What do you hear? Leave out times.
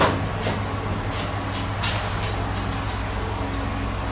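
Hairdressing scissors snipping through dry hair: a string of short, crisp snips at an uneven pace.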